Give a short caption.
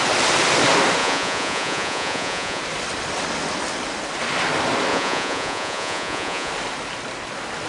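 Ocean waves breaking and washing onto a shore.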